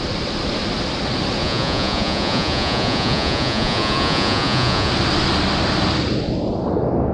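Steady rushing, churning water from a hot whirlpool's jets, close up. The sound turns muffled for a moment near the end.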